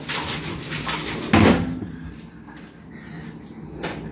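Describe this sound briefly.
Knocks and clatters of a microwave oven being loaded.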